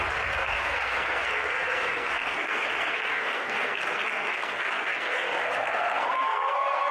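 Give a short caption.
Large audience applauding steadily.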